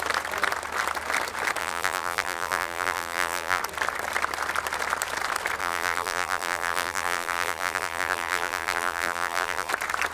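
Large stadium crowd applauding steadily, countless hands clapping at once without a break, over a steady low hum.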